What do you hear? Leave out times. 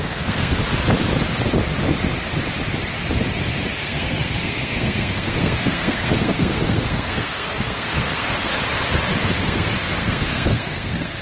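Water pouring over a stepped dam spillway and crashing into the pool below: a steady rushing roar of falling water that swells and eases slightly.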